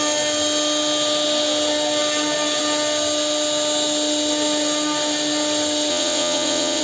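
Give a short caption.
CNC wood router's spindle whining at one steady pitch with its overtones, over the rough noise of the bit carving a relief pattern into a wooden door panel.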